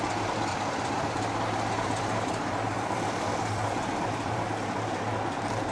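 BR Class 27 diesel locomotive's engine idling steadily while it stands at the platform, a constant low hum under a dense mechanical clatter.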